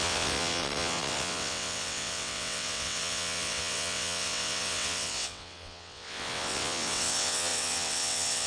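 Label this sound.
ocean waves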